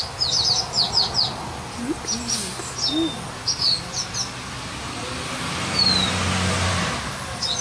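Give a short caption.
Small birds chirping in short, quick runs of high notes several times, over a steady low background hum.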